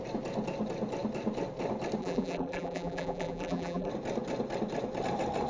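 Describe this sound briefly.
Pfaff Expression 710 computerized sewing machine running at a slightly reduced speed, stitching out programmed decorative lettering: a steady motor hum under a rapid, even run of needle strokes.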